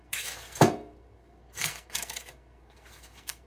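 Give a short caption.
Kitchen knife and metal spatula cutting a smoked pork butt on crumpled aluminium foil in a metal sheet pan.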